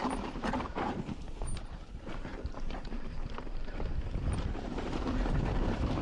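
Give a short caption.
Mountain bike descending a rocky singletrack: knobby tyres crunching over loose rock and gravel, with the bike rattling and knocking over the bumps and wind rumbling on the microphone.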